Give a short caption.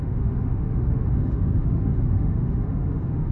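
Steady road and wind rumble of a moving car heard from inside.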